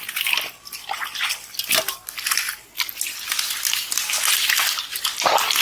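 Hands groping in wet mud and water hyacinth while hand-fishing a drained pond: irregular wet squelches, crackles and clicks.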